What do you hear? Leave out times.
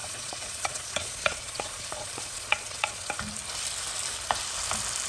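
Chicken deep-frying in hot oil: a steady sizzle with scattered crackling pops.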